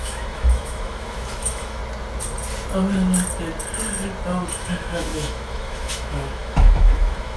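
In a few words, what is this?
door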